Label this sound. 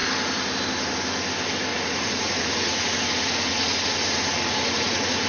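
locomotive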